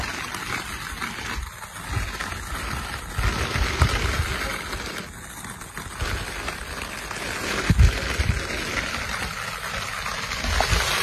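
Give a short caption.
Steady rain falling, an even hiss throughout.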